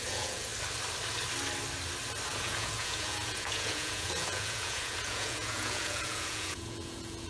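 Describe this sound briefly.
Potato slices frying in hot coconut oil in a stainless steel pot, a loud steady sizzle while a slotted spoon stirs them.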